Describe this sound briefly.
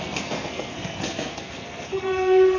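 Express train of LHB coaches passing at speed, wheels clattering steadily over the rail joints. A train horn sounds in several short blasts.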